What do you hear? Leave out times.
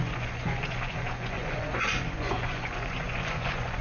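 Crab and vegetables simmering in coconut milk with a faint sizzle, while a spatula stirs them and knocks against the metal pot.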